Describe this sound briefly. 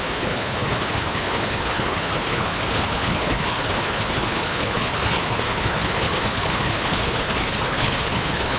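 Waterfall: water falling and rushing steadily, an even, unbroken noise from deep to high pitches.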